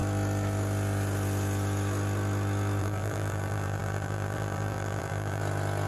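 Rancilio Silvia espresso machine's vibratory pump humming steadily as it pushes water through the coffee puck during a shot.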